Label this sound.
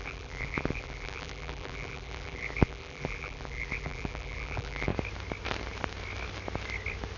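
frog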